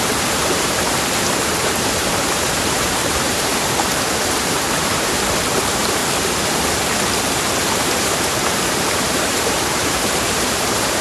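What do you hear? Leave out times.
Steady rush of flowing water, like a mountain stream or cascade.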